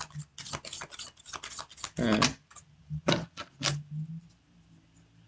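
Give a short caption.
Tarot cards being shuffled by hand.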